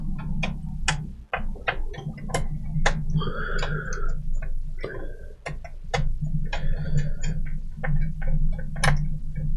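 Small screwdriver turning a stubborn screw in the plastic base of a Dell D620 laptop: a run of irregular light clicks and ticks, with two short squeaky scrapes. The screw is being a pain, its threads thought to be stripped.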